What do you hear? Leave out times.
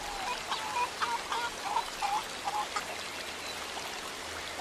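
Steady trickle of running water under scattered farm animal and poultry calls.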